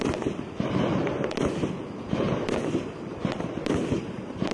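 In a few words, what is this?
firework cake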